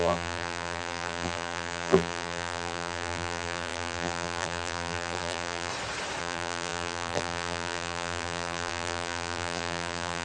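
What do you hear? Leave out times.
Steady sizzle of squirrel meat frying in oil in a wok over a wood fire, with an occasional sharp click.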